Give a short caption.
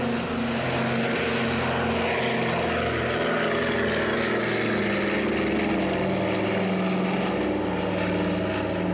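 Douglas C-47 Skytrain's two Pratt & Whitney R-1830 radial piston engines at takeoff power, a steady propeller drone that swells as the plane rolls and lifts off.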